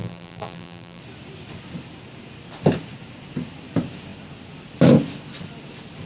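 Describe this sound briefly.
Plastic rolling pin rolling out bun dough on a work surface.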